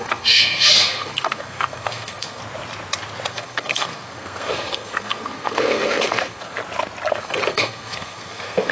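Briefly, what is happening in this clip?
Brown bear eating a heap of green grapes: a string of wet chewing, smacking and crunching clicks.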